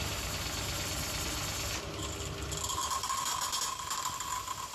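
Electric pressure washer's motor and plunger pump running steadily. A little over two and a half seconds in, the spray gun opens and a high-pressure water jet hisses with a steady whine and rapid clicking, stopping just before the end.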